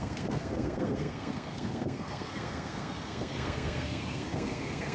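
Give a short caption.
A car engine running under outdoor street noise, with wind on the microphone.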